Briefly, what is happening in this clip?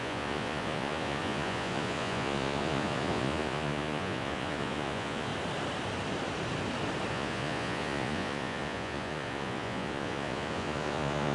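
Ocean surf breaking on a beach.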